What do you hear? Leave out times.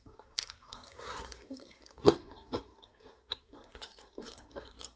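Close-miked eating of a sauced fried chicken wing: irregular crunchy bites and chewing.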